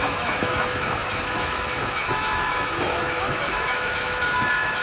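Steam locomotive No. 3254 venting steam with a loud, steady hiss.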